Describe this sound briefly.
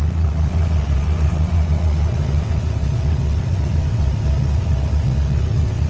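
Side-by-side UTV driving at a steady speed, heard from inside its enclosed cab: a steady low engine drone with road noise.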